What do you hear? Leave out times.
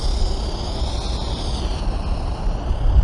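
Aerosol spray paint can hissing in long sprays with short breaks as the nozzle is released, the hiss wavering as the can sweeps across the surface.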